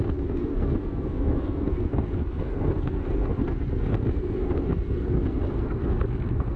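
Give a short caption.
Wind rushing loudly and steadily over the microphone of a camera on a racing bicycle at speed.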